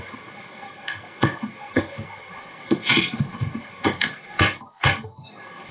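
About ten faint, sharp clicks at uneven spacing, from a computer being used to step through presentation slides.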